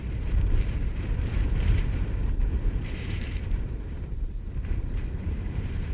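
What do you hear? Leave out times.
Wind rumbling steadily on the microphone.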